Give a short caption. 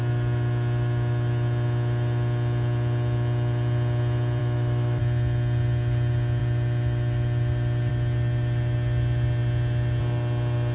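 A steady low hum with a stack of fainter higher tones above it, unchanging throughout.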